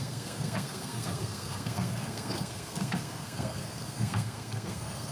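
Electric kiddie train ride running round its small oval track: a steady low rumble, with a short clack about every second as the wheels pass over the track joints.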